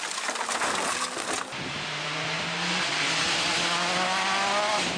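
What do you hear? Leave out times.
R5 rally cars, turbocharged four-cylinders, running flat out on a gravel stage, one after another. The engines rev up and fall back sharply through gear changes over the hiss and spray of loose gravel, and the sound breaks off suddenly several times as one car's pass gives way to the next.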